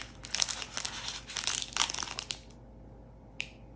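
Panini Mosaic Football 2022 foil card pack crinkling and tearing as it is ripped open by hand, stopping about two and a half seconds in; one short click near the end.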